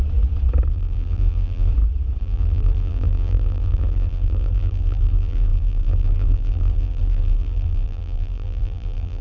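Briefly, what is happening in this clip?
Vintage Volkswagen Beetle's air-cooled flat-four engine running as the car drives, heard from inside the cabin.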